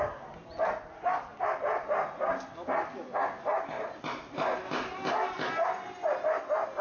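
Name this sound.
dog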